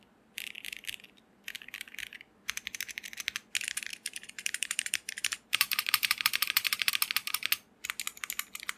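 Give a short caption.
Typing on a stock Monsgeek M1 mechanical keyboard with Cap v2 Milky switches.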